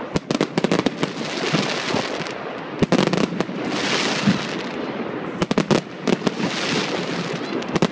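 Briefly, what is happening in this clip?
Fireworks display.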